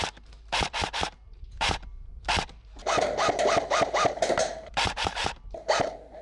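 Airsoft gunfire: bursts of sharp clicks, about six a second, broken by short pauses. It comes as the player is being suppressed from the left.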